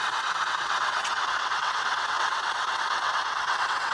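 Steady radio static hiss from a ghost-hunting spirit box, left running while the hunters listen for voices in the noise, with one faint tick about a second in.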